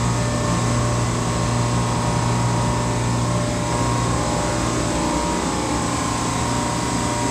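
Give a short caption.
Steady drone of a container ship's engine-room machinery: a strong low hum with a few fainter steady tones over an even hiss.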